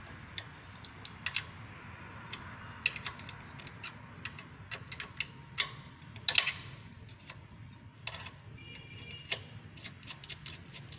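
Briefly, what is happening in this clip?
Metal hand tools clicking and clinking as a screwdriver and a small spanner work the mounting screws of a small cooling fan on a motor-controller board: irregular sharp ticks.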